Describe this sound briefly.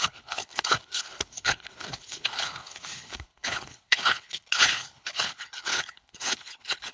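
Digging in stony ground.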